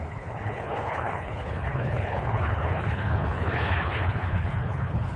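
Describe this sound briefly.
Airliner's engines as the aircraft passes.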